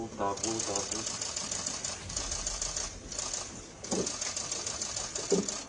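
Press camera shutters firing in rapid bursts of fast clicks, stopping and starting several times. A few brief words from a man's voice come at the start and near the end.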